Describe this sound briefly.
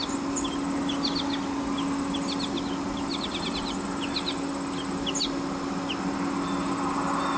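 Small backyard birds chirping over and over, short high calls scattered all through.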